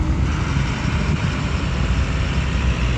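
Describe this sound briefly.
Heavy diesel engines of a crawler excavator and a tipper truck running steadily in a low rumble, with a couple of short knocks.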